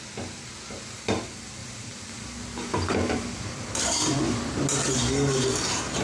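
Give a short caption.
Metal spatula scraping and clanking against a kadai as broccoli and vegetables are stir-fried, in irregular strokes with the food sizzling between them.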